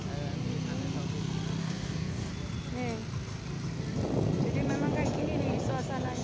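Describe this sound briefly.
Motorcycle engine running steadily as the bike rides along, with road and wind noise. Voices of people nearby pass by.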